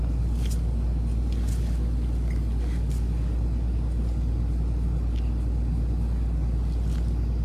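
A steady low hum, with a few faint light ticks scattered through it.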